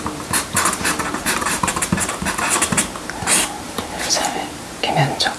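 Pen scratching on paper in short, irregular strokes, faint, as characters are written out. A brief murmured voice comes near the end.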